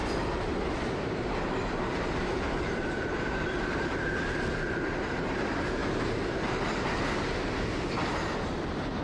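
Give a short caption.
1964 Budd-built R-32 New York City subway train pulling out of an underground station.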